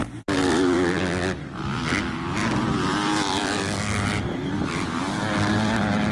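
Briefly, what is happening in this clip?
Motocross dirt bike engines revving up and down as riders jump and corner.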